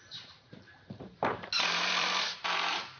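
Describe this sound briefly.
Cordless drill driving screws into wooden 2x6 boards.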